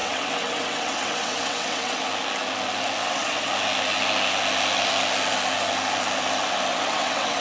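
Case IH CVX175 tractor's six-cylinder diesel engine pulling steadily under load behind a six-furrow plough, a faint even hum under a steady hiss.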